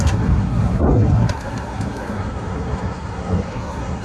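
A low rumble with a brief louder swell, fading away about one and a half seconds in, followed by faint light metallic clicks of a licence plate and its fasteners being handled against a truck's plate bracket.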